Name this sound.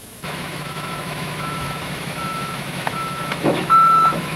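backup alarm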